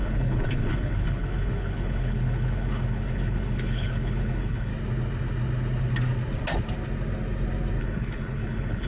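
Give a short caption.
Tractor engine running, heard from outside with an uneven rumble.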